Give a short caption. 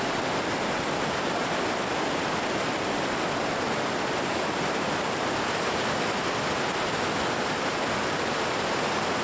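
Bull Creek Falls, a 28 ft cascade, rushing steadily.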